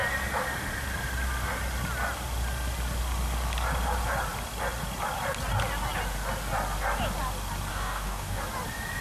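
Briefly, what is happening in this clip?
Horses whinnying, with distant voices and hoofbeats on turf.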